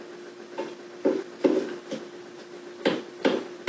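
A spoon stirring chicken and peppers in a Ninja Foodi air-crisp basket, knocking and scraping against it about six times at uneven intervals, over a steady faint hum.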